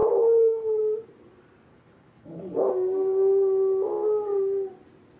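A beagle howls twice, joining in with a civil defense siren: first a short howl, then a longer one starting about two and a half seconds in. Each howl rises sharply into a held, steady pitch, and the second swells again partway through.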